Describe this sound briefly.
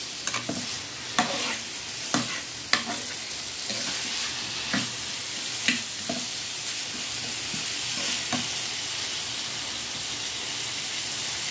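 Perforated metal spatula scraping and knocking against a kadai as boiled lotus-stem pieces are stirred through thick fried masala, over a steady sizzle.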